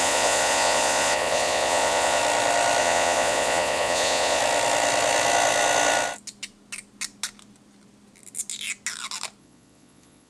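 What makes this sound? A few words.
disc sander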